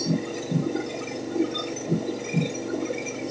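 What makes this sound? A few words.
face massage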